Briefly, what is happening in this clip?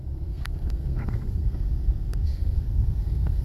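Low, steady rumble of a heavy-duty diesel pickup rolling slowly over a dirt lot, heard from inside the cab, with a few light clicks.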